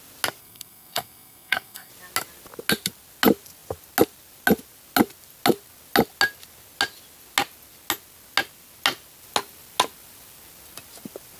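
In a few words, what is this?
wood chopping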